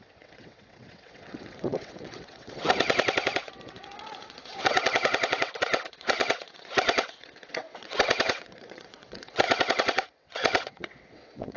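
G&G L85AFV electric airsoft rifle firing full-auto: short bursts of rapid clatter, about twenty shots a second, starting about two and a half seconds in and repeating in bursts of under a second each.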